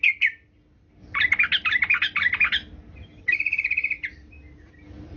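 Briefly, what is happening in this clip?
Yellow-vented bulbul (trucukan) calling loudly in repeated bursts of fast chattering notes.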